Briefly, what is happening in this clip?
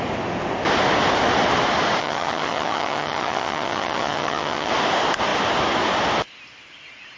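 Ocean surf washing on a beach with wind on the microphone, a steady loud rush of noise that changes abruptly at several cuts.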